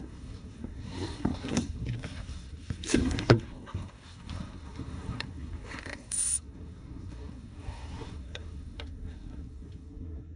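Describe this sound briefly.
Handling noise in a boat: rustling and several knocks.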